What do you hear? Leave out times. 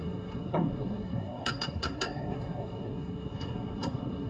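Light metal-on-metal clinks from hand tools worked at a truck's clutch pressure plate and alignment tool.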